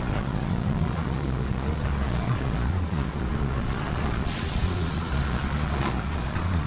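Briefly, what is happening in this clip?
Loud engine of a 40-year-old diesel city bus running under way, with road and wind noise through the open window.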